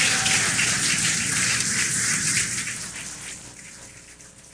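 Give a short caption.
Applause that slowly dies away to near silence.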